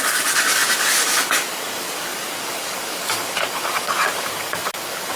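Pencil shading rapidly back and forth on drawing paper, a quick run of scratchy strokes that stops about a second in, followed by a few faint scratches.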